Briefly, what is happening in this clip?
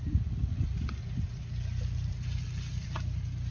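Sliced shallots and freshly added ground chilli-coriander masala paste sizzling in sesame oil in a pan.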